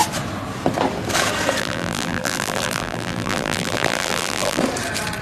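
Plastic bag crinkling and a cardboard box rustling as a small water pump is pulled out of its packaging: irregular crackling with a few sharper knocks.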